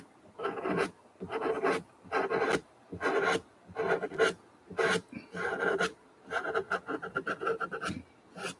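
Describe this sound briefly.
Pastel pencil scratching across gesso-coated watercolor paper in a series of short strokes.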